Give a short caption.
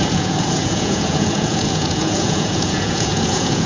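Chopped tomatoes with onion, garlic and ginger sizzling steadily in a stainless-steel saucepan on a gas burner as the tomatoes soften.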